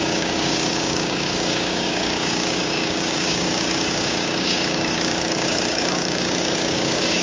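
An engine running steadily: a constant mechanical drone that holds at one pitch throughout, without revving.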